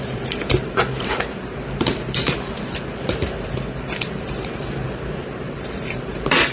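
Trading cards being slid into clear plastic penny sleeves and a rigid toploader: scattered soft crinkles and clicks of the plastic, then four quick loud sharp clacks near the end.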